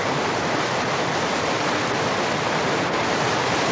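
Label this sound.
water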